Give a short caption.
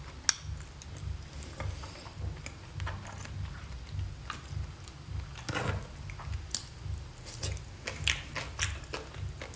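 Close-miked chewing of raw salmon sashimi.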